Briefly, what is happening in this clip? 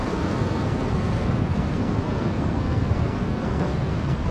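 Rushing whitewater of river rapids, a steady rush of falling water.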